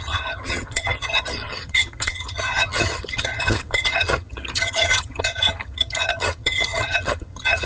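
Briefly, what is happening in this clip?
Close-miked eating sounds: wet chewing and mouth clicks, with a metal spoon scraping and clinking against a ceramic bowl as the last of the noodles is scooped up.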